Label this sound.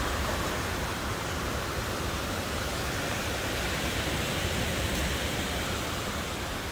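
rain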